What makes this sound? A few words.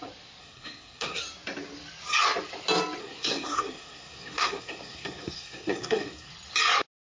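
spatula stirring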